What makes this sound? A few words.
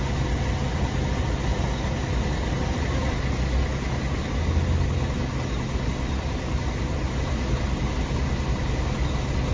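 bus engine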